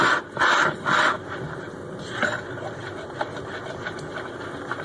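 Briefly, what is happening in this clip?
Batter being beaten by hand in a bowl with a fork or whisk.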